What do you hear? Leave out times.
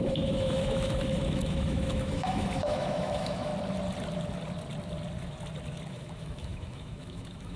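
A soft, water-like rushing noise that fades away slowly.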